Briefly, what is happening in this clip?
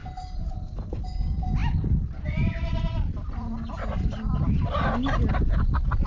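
A flock of livestock bleating.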